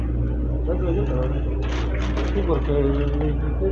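Low background voices in a billiards hall over a steady low hum, with a faint click or two.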